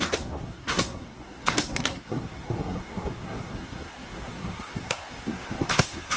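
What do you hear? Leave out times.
Handheld drill driving screws into wooden bed-frame panels: short runs of the drill among sharp clicks and knocks as the boards are handled.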